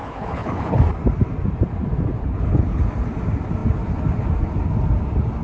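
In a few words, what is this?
rumble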